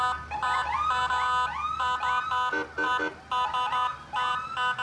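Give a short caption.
Fire trucks' sirens and horns. Siren whoops rise in pitch.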